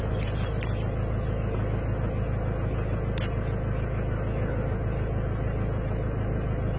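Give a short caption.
Car engine idling, a steady low hum heard from inside the cabin.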